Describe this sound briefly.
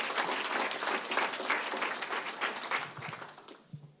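Audience applauding, many hands clapping at once.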